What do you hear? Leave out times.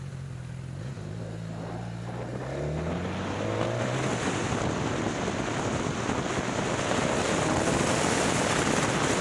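BMW S1000XR's inline-four engine pulling away from low speed.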